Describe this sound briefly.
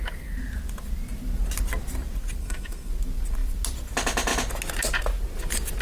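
Irregular small plastic clicks and taps from handling the AIO pump block's plastic mounting bracket and locking ring, with a few sharper clicks standing out.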